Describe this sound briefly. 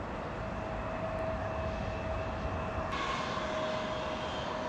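Jet airliner engines running loudly with a deep rumble and a thin steady whine.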